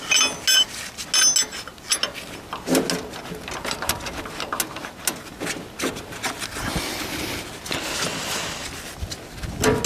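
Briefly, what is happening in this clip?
Irregular metallic clinks and clicks of wrenches working on the starter bolts of a 1948 Farmall M as the starter is being unbolted.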